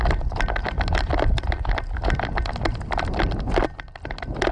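Running footsteps on a dirt track, three to five quick thuds a second, with the rattle of carried gear and a low rumble underneath. It grows quieter near the end.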